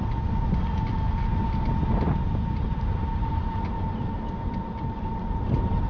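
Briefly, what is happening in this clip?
Electric scooter's motor whining at a steady pitch while riding, over low rumble from tyres on concrete and wind on the microphone.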